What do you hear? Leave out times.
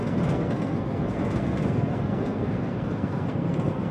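Steady rumble and hiss inside a moving aerial cable car gondola as it runs along its ropes.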